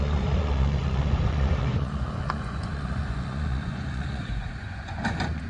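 Light floatplane's propeller engine running at low power as it taxis on the water, a steady low drone that drops away about one and a half seconds in.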